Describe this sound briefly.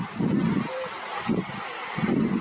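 Wind buffeting the microphone.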